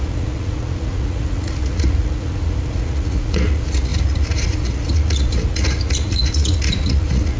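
Light clicks and scrapes of small hand tools working solder wick and iron on a circuit board, with one sharper click a little under halfway and a run of quick ticks later on, over a steady low hum.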